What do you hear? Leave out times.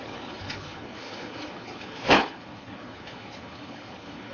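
A few sharp knocks and clinks of kitchen items being handled and set down.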